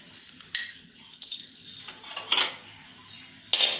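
A spoon or spatula scraping and tapping in an empty, dry metal kadai as whole spices (bay leaf, dried red chilli, cardamom) are stirred for dry-roasting. The clinks and scrapes come in a few short bursts, with the loudest scrape near the end.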